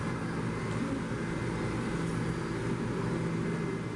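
New York City subway train standing in the station with its doors open, its onboard equipment giving off a steady, loud low hum.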